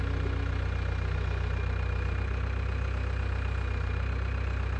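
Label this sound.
skid steer engine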